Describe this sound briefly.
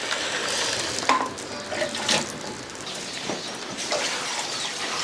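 Water splashing and dripping as blanched bracken fern stems are lifted out of a wok of boiling water, with light clinks of a metal utensil against the wok.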